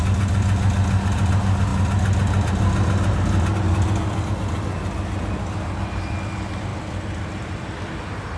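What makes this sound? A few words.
car engine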